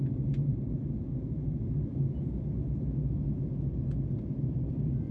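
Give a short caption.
Steady low rumble of jet airliner cabin noise, engines and airflow heard from a window seat during the descent.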